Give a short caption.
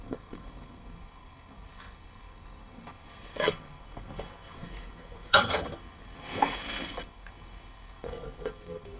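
Metal camping kettle clinking and knocking as it is handled and set on a small butane canister stove.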